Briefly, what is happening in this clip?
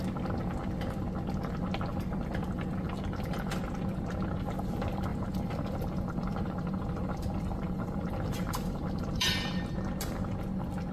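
Chicken curry simmering in a skillet, a steady soft bubbling.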